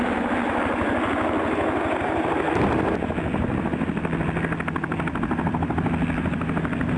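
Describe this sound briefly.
Radio-controlled scale model helicopter running steadily, its rotor and motor making a loud hum.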